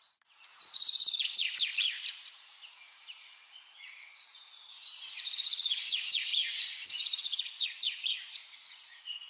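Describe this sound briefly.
Baking paper crinkling as it is unrolled and peeled off a thin layer of set white chocolate, which cracks into shards.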